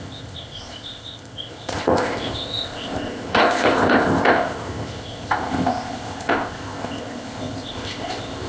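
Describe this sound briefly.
A metal ladle scraping and stirring cooked rice in an aluminium pressure cooker, in a few short scrapes and clatters with quiet gaps between.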